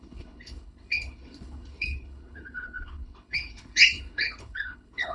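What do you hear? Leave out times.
Pomeranian whimpering.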